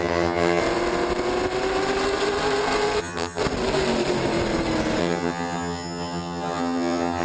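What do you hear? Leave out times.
Super truck's race engine heard from inside the cockpit at racing speed on a short oval.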